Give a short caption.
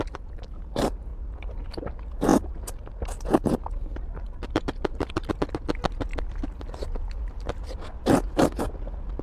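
Close-up eating sounds of noodles: chewing and slurping, with chopsticks scraping the bowl. It comes as an irregular string of short, wet smacks and clicks.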